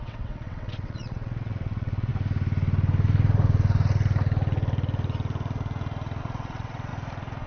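A motor vehicle's engine passes by, growing louder to about three and a half seconds in and then fading away.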